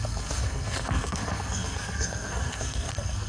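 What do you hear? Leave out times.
Whole coconuts knocking against one another as they are handled and tossed onto a pile.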